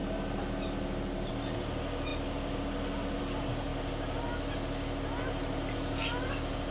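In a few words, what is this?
birds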